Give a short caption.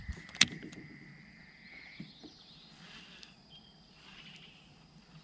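Handling noise in a small fishing boat.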